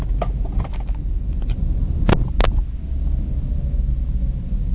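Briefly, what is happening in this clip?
Car driving, heard from inside the cabin.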